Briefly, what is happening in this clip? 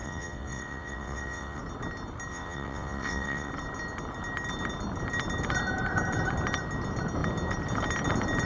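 Mountain bike rolling over a rough dirt trail: tyres crunching and the bike rattling, with wind rushing over the helmet camera's microphone. The noise grows steadily louder as the bike gathers speed.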